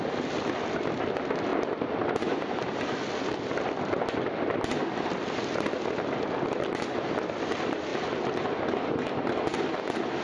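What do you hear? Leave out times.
Many fireworks and firecrackers going off across a town at once: a dense, unbroken crackle of bangs and pops, near and far, with no pause.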